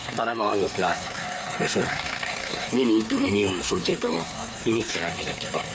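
A man speaking in short phrases, over a steady high-pitched chirring of field insects that runs on without a break.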